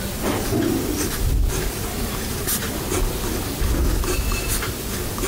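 A pen writing on paper: faint, irregular scratching strokes as handwritten letters are formed, with a soft low bump about one and a half seconds in.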